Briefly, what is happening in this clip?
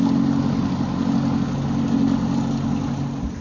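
Boat motor running steadily at low speed.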